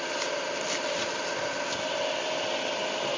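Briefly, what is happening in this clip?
Car air-conditioning test rig running steadily: a three-phase electric motor turns the AC compressor while the evaporator blower fan blows cold air, giving a constant machine hum with a steady tone.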